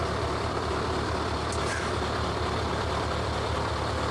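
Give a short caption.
Scania 143M 450's V8 diesel engine running at low speed as the truck and trailer pull slowly forward.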